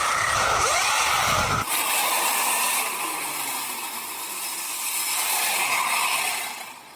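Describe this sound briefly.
Electric RC short-course truck's motor whining as it drives and slides on lake ice, its pitch rising and falling with the throttle.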